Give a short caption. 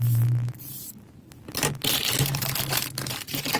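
Clear plastic packaging crinkling and tearing as the laser-cut plywood parts of a ukulele kit are pulled out of the bag, in dense rustling stretches. Later come sharper clicks and light clatter as the thin wooden pieces are handled and laid down on the table.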